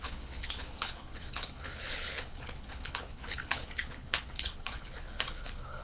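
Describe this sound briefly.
Close-miked chewing and biting of a spicy seafood stew of squid, shrimp and beef tripe, with many short wet clicks of mouth and food following one another.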